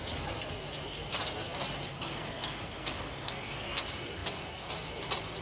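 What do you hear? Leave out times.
Flat metal spatula clinking and scraping against a steel karahi as mutton keema is stirred.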